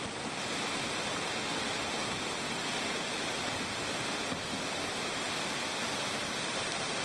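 Whitewater river rapids rushing: a steady, even noise of fast, churning water.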